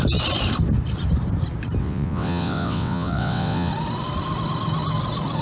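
A sharp knock, a few light clicks, then the small electric motor of an RC rock crawler whining steadily, its pitch slowly rising for about three seconds.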